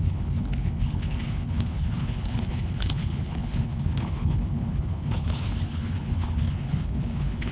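Fingers crushing and crumbling chunks of layered, pressed baking soda: faint soft crunches and powdery crumbling, scattered and irregular, over a steady low hum.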